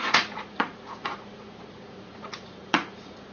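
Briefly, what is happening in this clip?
Metal-cased 18650 lithium-ion cells clicking and clinking as they are picked up, set down on a wooden desk and knocked against other cells.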